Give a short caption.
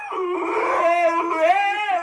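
Husky howling.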